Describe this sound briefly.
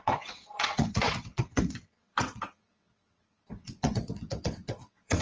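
Computer keyboard being typed on, in several short runs of key clicks separated by brief pauses.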